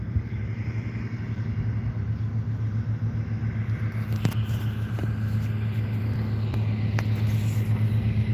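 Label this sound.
engine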